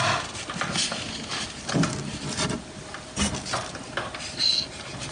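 A few light, separate knocks and taps of a pen and hand on paper over a hard table, the sharpest about a quarter of a second in and another about three and a half seconds in.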